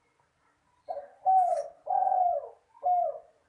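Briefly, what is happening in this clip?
Spotted dove (derkuku, tekukur) cooing.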